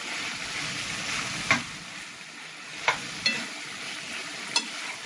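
Chicken and bell-pepper strips sizzling in a frying pan while a metal spoon stirs them, with four sharp clinks of the spoon against the pan.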